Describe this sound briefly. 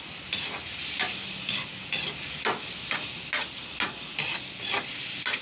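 Pork cubes frying in oil in an aluminium wok, sizzling, with a spatula scraping and knocking against the pan as it is stirred.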